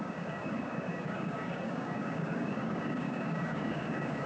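Steady jet aircraft noise: a low rumble with a few thin, steady high-pitched whining tones on top, growing slowly louder.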